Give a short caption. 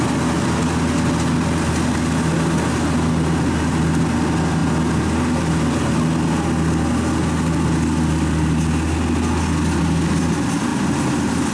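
Kubota DC-70 combine harvester running steadily while harvesting rice: its diesel engine and threshing machinery make a constant drone.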